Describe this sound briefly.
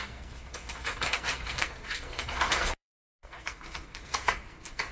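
Sheet of frosted privacy window film crackling and rustling as it is handled, with many sharp crinkles.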